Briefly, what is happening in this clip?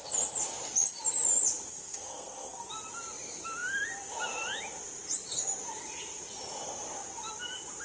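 Baby macaque giving high-pitched squealing and crying calls in several bouts.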